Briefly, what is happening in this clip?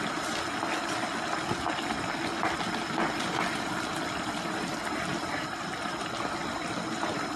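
Paella broth simmering steadily in a wide pan.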